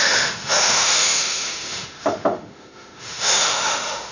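A handkerchief rubbing against skin and a fur collar: soft hissy rustling strokes, with a lull in the middle.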